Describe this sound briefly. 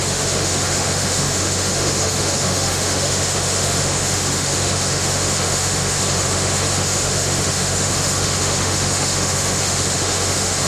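A large engine running steadily at constant speed, with a low hum.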